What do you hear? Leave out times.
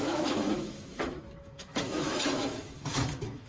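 Steel filing-cabinet drawers pulled open and pushed shut, the metal drawers sliding and clacking in a string of sharp knocks.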